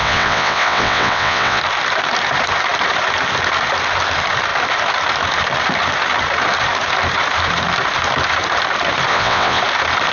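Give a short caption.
Steady rain falling: an even patter of drops with small sharp drip ticks scattered through it.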